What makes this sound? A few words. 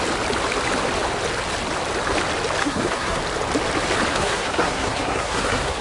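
water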